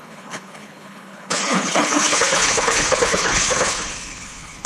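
A VW 1.9 TDI diesel engine being cranked by its starter, beginning about one and a half seconds in with a rhythmic pulse of about four to five beats a second, then fading out, with a few sharp clicks near the end. The engine cranks too long because its cam timing is out by two and a half teeth.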